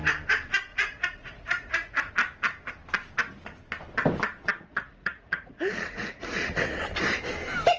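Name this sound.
laughter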